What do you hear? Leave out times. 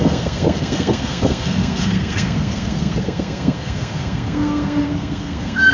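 A Freightliner Class 66 diesel locomotive.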